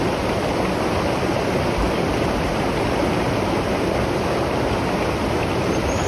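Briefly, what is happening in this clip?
River water rushing steadily, an even unbroken wash of flowing-water noise.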